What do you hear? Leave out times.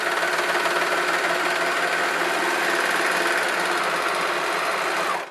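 Overlock sewing machine (serger) running at a steady speed, stitching and trimming a fabric edge.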